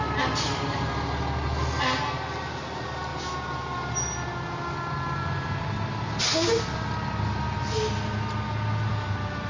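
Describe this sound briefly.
Fire engine siren whining and slowly falling in pitch over the rumble of a heavy truck engine, with several short sharp bursts of noise spread through it.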